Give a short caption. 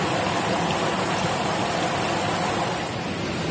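Water running and dripping at a karst spring under a rock overhang.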